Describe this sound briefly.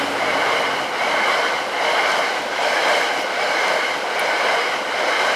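A locomotive-hauled passenger train, an EF510 electric locomotive with the E26 Cassiopeia sleeper coaches, passing on the rails.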